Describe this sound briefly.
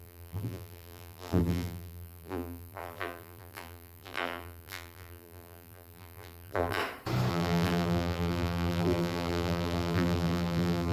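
A run of separate knocks and bangs.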